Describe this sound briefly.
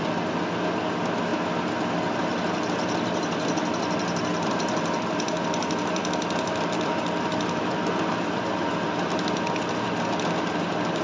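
Metal lathe running steadily, its chuck spinning while the cutting tool turns a small fibre part, with a constant motor hum under the machining noise.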